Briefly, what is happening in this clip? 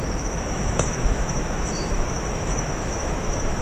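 Night insects, crickets among them, trilling steadily in a high continuous chorus.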